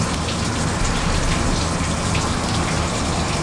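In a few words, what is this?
running water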